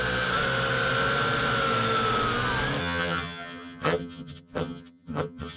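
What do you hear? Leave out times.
Small radio-controlled drone's electric motors and propellers whining loudly and steadily, heard from on board.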